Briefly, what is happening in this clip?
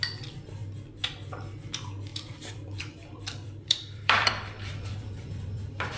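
Irregular light clicks and clinks of kitchen utensils and dishes being handled, over a steady low hum.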